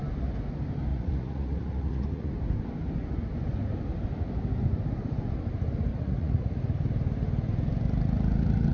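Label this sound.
engine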